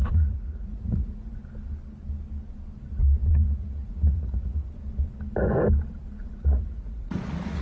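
Irregular dull low knocks and thumps on a clear plastic canoe hull with small water sounds, and a short rushing sound about five and a half seconds in. Near the end it changes abruptly to steady wind and churning water from a boat's wake.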